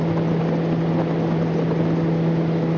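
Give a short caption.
Jet boat engine running at a steady cruising speed: a constant droning hum over the rush of water.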